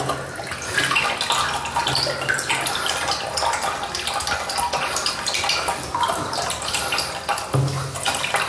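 Water running and splashing in a plastic toilet cistern from its reopened inlet, as hands rinse the fill valve's rubber seal clean of grit. The splashing dies down about a second before the end.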